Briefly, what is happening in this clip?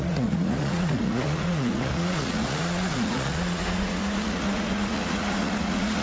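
Racing jet ski engine.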